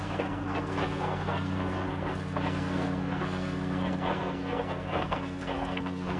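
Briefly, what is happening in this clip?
Water splashing and sloshing against the nose of a stand-up paddleboard as it is paddled, with wind buffeting the microphone.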